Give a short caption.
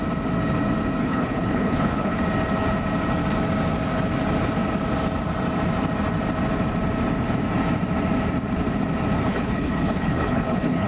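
Helicopter cabin noise in flight, heard from inside: a steady, loud, deep rotor and engine rumble with several constant high whining tones on top, unchanging throughout.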